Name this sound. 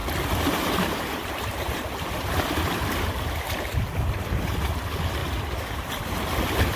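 water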